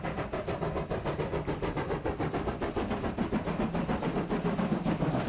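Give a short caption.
South African Railways Class 15F steam locomotive passing close by at speed with a passenger train, its exhaust beating in a fast, even rhythm.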